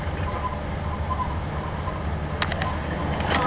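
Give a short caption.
Tour minibus on the move, heard from inside the cabin.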